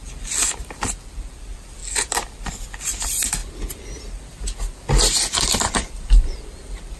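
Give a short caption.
Baseball cards being slid into thin plastic card sleeves and holders: irregular rustling, crinkling and scraping of the plastic, with small clicks and taps.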